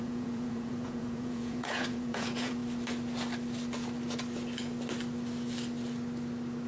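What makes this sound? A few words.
painting tools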